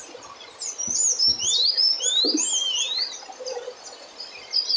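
A songbird singing a run of quick, slurred whistles that sweep up and down, from about a second in until past the middle, then starting again at the very end. A few faint soft knocks are underneath.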